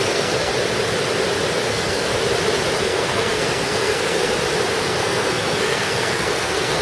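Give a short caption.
Steady rushing of river white water pouring over a dam spillway and rocky cascades.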